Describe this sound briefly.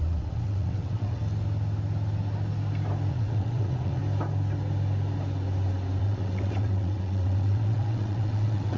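Heavy diesel engine of a DTH borewell drilling rig running steadily.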